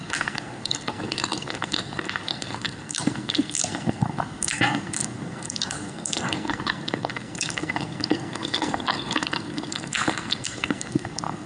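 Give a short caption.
Close-miked chewing of soft food (fried fish, potatoes and cabbage in a creamy sauce), a dense, irregular run of wet mouth clicks and smacks.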